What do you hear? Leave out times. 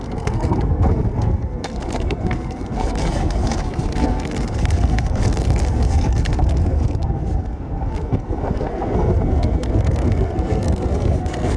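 Hurricane-force wind buffeting the microphone in a heavy, steady low rumble, mixed with storm surf surging and breaking over a seawall.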